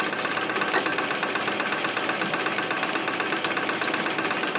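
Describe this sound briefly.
Peristaltic pump running steadily, pushing water through the filter's tubing, with the return line pouring into a bucket of water.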